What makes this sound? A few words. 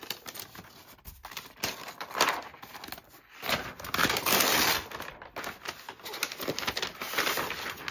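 paper wrapping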